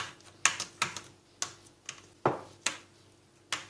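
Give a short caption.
Metal spoon pressing and scraping ground beef into a round patty cutter on baking paper over a metal baking tray: irregular small taps, clicks and scratches with crinkles of the paper.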